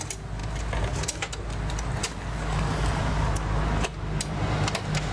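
Irregular sharp clicks and taps of hard plastic printer mechanism parts being handled and fitted into place, over a steady low rumble of road traffic.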